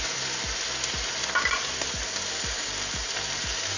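Barbecue-sauce-coated boneless chicken thighs sizzling as they fry in smoking-hot olive oil in a cast iron skillet, a steady hiss. A short clatter of metal tongs about one and a half seconds in.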